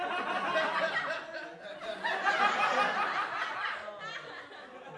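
Audience laughter after a punchline, many voices laughing together, swelling to a peak about two and a half seconds in and dying away near the end; a laugh track, since the show is not actually live.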